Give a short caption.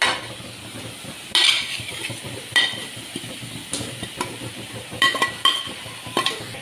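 Steel spoon scraping and clinking in a metal kadai as grated coconut and garlic are scraped in from a plate and stirred into cooked banana blossom.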